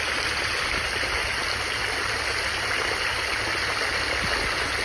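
Steady rush of running water from the fountains and sprays of a water play area.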